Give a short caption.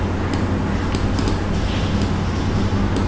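Steady low electrical hum from the recording setup.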